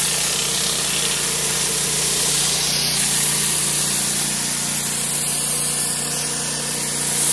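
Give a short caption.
Pressure washer running steadily: an engine hum under the loud, even hiss of high-pressure water from a rotary surface cleaner being pushed across concrete.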